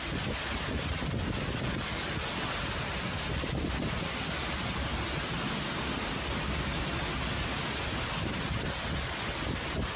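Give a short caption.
Hurricane wind and heavy rain as a steady hiss, with gusts buffeting the microphone in short low rumbles a few times.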